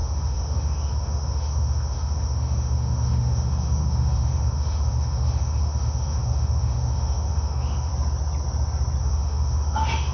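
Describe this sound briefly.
Crickets trilling steadily in a high, unbroken chorus, over a steady low rumble.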